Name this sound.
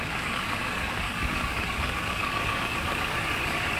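backhoe loader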